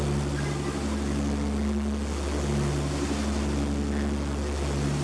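Sightseeing boat's engine droning steadily under way, its low hum swelling and fading in a slow beat, over the rushing of the churning propeller wake.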